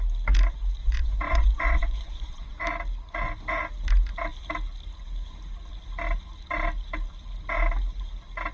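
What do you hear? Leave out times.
Lake water rushing and splashing along a Hobie 16 catamaran hull right by the microphone, over a steady low wind rumble.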